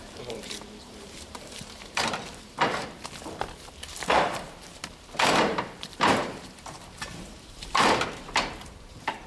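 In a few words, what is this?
footsteps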